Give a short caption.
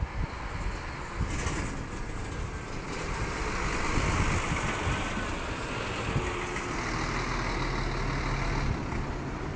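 Irizar-bodied intercity coach driving past close by.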